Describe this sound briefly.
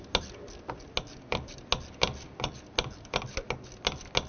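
Hand ratchet clicking as a 10 mm socket on an extension loosens the camshaft position sensor's hold-down bolt.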